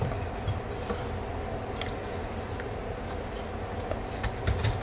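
Large kitchen knife cutting a peeled raw sweet potato on a wooden cutting board: a few light taps, then two sharp knocks of the blade reaching the board near the end, over a steady low hum.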